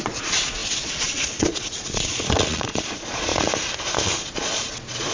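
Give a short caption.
Packed baking soda mixed with glitter squeezed and crushed by hand: a soft, crunchy crumbling with many irregular sharp crackles as the clumps break apart.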